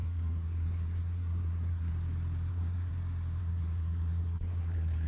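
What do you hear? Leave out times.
Ford 8N tractor's four-cylinder engine running steadily while the tractor maneuvers and skids a heavy log.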